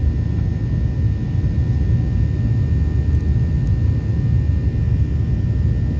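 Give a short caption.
Steady low rumble of a Ryanair Boeing 737's jet engines and airflow heard inside the cabin during the climb after takeoff, with a few faint steady whining tones above it.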